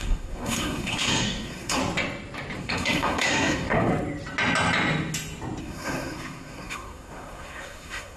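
Steel bar gate being handled and opened: a run of metal clanks, rattles and scrapes, the loudest about one and three and a half seconds in, dying away after about six seconds.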